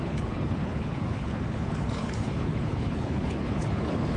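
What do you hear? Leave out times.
Steady rumble and rush of a Shinkansen bullet train running at speed, heard inside the passenger cabin, with a few brief sharper hisses along the way.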